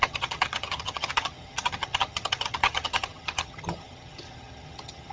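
Typing on a computer keyboard: a quick run of keystrokes with a brief pause about a second in, a few last keys a little after four seconds, then it stops.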